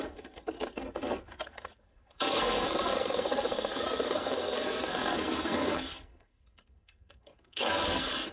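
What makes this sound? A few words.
reciprocating saw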